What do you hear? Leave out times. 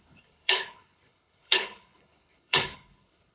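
A vehicle horn gives one short toot.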